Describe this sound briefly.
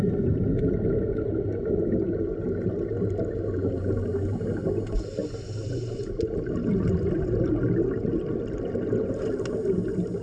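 Underwater sound as picked up by a diving camera.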